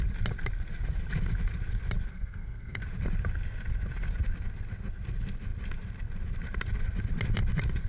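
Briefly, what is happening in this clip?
Mountain bike rolling downhill over loose gravel, heard from a handlebar-mounted camera: tyres crunching over stones with frequent sharp clicks and rattles from the bike over a steady low rumble of wind and ground vibration.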